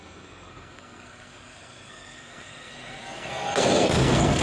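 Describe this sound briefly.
Motorcycle hitting the side of a combine harvester at about 61 km/h in a crash test. A faint rising whine comes first.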